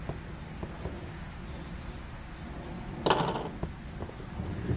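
Handling noise from taking apart a two-stroke leaf blower's plastic housing: light clicks and knocks of parts and tools, with one short, louder scrape about three seconds in.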